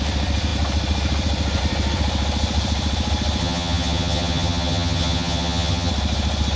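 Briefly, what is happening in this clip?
Band sawmill running steadily while red mahogany timber is fed through its blade: a continuous machine drone with a thin high whine.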